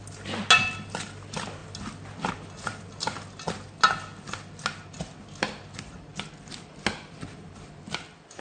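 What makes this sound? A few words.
chopsticks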